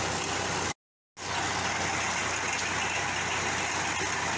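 Engine of a winch-type piling rig running steadily. The sound cuts out completely for a moment about a second in, then carries on unchanged.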